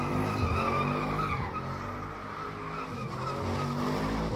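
Car doing a burnout: its spinning tyres squeal steadily while the engine runs hard at high revs.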